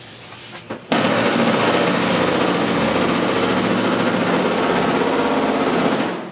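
Pneumatic air hammer with a flat head rattling rapidly against the steel rear body panel of a 1972 Triumph GT6, hammering a raised seam down. The air pressure is turned down through an inline regulator. It starts suddenly about half a second in, runs steadily for about five seconds and dies away near the end.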